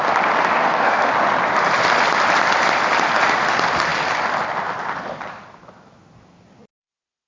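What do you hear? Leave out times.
A large audience applauding in a hall after a speech.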